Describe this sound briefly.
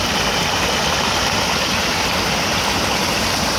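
Small mountain stream running over and between boulders, a steady splashing rush of water.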